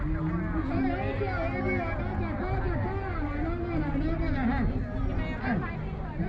八里渡船頭, Bali Dist., New Taipei City - Holiday
Holiday at the seaside park, Various shops sound, Sound consoles
Binaural recordings, Sony PCM D50 +Soundman OKM II